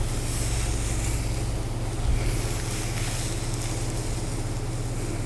Sound effects > Human sounds and actions
I run my fingers through my long hair to get that petting sound